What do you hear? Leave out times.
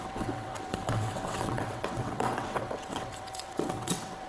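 Fingers picking and tearing at the sealed cardboard box of a camera: scattered small scratches and clicks, with a few sharper ticks.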